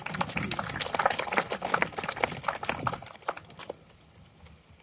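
Applause from a small crowd, many hands clapping unevenly for about three seconds, then dying away about four seconds in.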